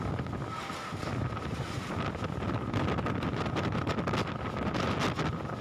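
Storm-force wind gusting hard against the phone's microphone, getting louder about one and a half seconds in, with many short cracks and knocks mixed in.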